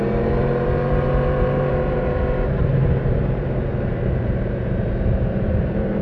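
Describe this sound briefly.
Yamaha MT-10's crossplane inline-four on its stock exhaust, running under way on the road and recorded from a backpack.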